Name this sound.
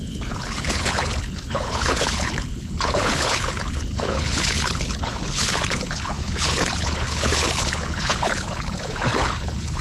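boat water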